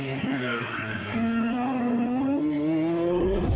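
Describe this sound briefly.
Nissan Pulsar GTI-R's swapped RB26 straight-six revving hard on a chassis dyno, its pitch climbing through the gears and dropping back at each shift.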